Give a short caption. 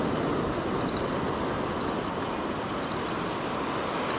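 Surf breaking and washing up a sandy beach, mixed with wind on the microphone.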